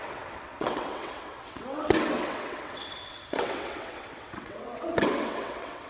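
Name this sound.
tennis ball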